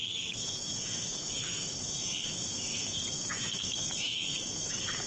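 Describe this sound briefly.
Rainforest insect chorus at night: a steady high-pitched trilling.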